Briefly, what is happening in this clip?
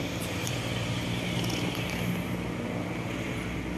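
Steady low hum of motor-vehicle engines and road traffic, with a few faint clicks.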